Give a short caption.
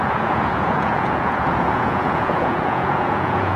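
Highway traffic passing, garbage trucks among it: a steady rush of tyres and engines.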